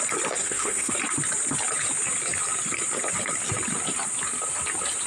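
Water poured from a plastic bucket into a pig trough, splashing and gushing. A steady high-pitched hiss runs underneath.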